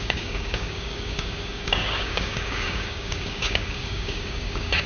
Usine Prayon, Amay, steam lines - Usine Prayon S.A., Amay, steam lines
Large chemical factory. Moisture traps in steam lines spitting out the collected water. Binaural. Zoom H2 with OKM ear mics.